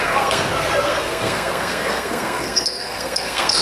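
Basketball free throw in a gymnasium over a steady crowd murmur. Near the end the ball hops on the rim a couple of times before dropping in, and sneakers squeak as players move into the lane.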